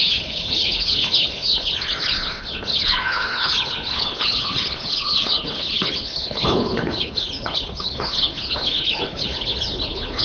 Berlin, Kastanienallee, bird wall - berlin, kastanienallee 86, bird wall
On the street at the entrance of an occupied house. The sound of birds that are nested at the green fassade of the building.
In the background the street traffic noise.
soundmap d - social ambiences and topographic field recordings
Berlin, Germany, 7 February 2012, 15:23